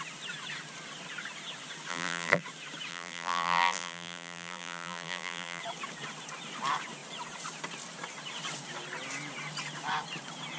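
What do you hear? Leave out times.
A large flock of seven-week-old Cornish Cross broiler chickens clucking and peeping without a break.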